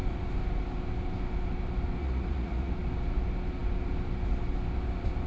Toucheng Station, Taiwan - On the platform
On the platform waiting for the train, Station broadcast messages, Train station, Binaural recordings, Zoom H4n+ Soundman OKM II
Yilan County, Taiwan, 7 November